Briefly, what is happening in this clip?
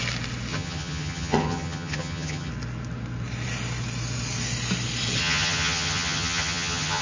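Swordfish steak frying in hot oil in a cast-iron skillet: a steady sizzling hiss with scattered pops of spitting oil.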